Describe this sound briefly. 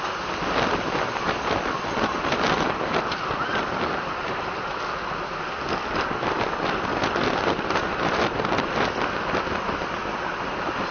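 Steady wind rush over the microphone of a camera riding along on a road bike at race speed, with road and tyre noise and scattered small clicks and knocks.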